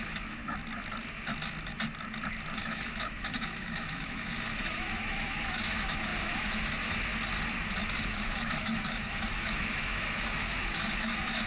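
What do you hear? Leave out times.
Steady rushing drone of an RC glider in flight, heard through a GoPro HD Hero 2 in its housing mounted on the plane.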